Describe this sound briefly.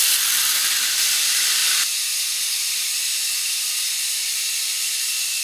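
K'nex roller coaster train rolling along its plastic tube track.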